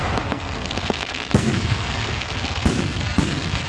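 Aerial fireworks shells bursting with sharp bangs, about five of them, the strongest about one and a half seconds in. They sound over a steady background hiss.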